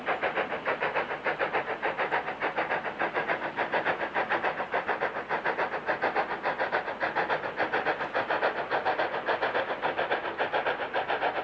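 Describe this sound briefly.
Steam tank locomotive working hard as it hauls a passenger train, its exhaust beats coming quickly and evenly.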